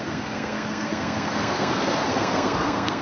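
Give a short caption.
Motor vehicle on the road.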